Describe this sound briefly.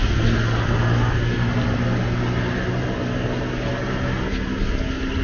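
Street ambience with the steady low hum of a motor vehicle fading as it moves away.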